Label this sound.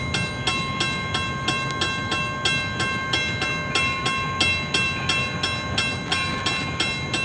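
crossing bell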